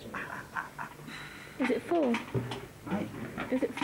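A man's voice making drawn-out, exaggerated vocal sounds rather than clear words: the two loudest calls, about two seconds in and again at the end, slide down in pitch.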